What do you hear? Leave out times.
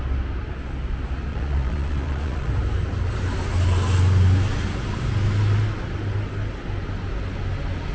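City street traffic.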